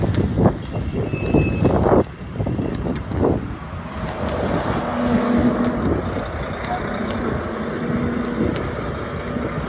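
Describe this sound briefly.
Busy road traffic passing close by: a steady rumble of car and bus engines and tyres.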